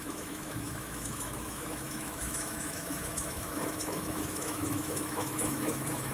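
Paper roll-slitting machine for cash-register rolls running steadily: a continuous mechanical hum and rush with faint light ticks, a low steady tone coming in during the second half.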